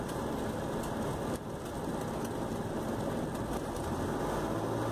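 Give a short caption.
Cessna 172's piston engine and propeller.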